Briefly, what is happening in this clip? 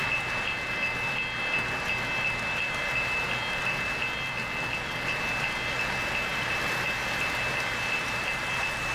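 O-gauge model trains rolling past on the layout track: a steady rolling rumble and clatter of wheels on rail.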